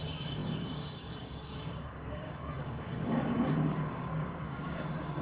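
A steady low outdoor rumble, with a brief louder swell and a sharp click about three and a half seconds in.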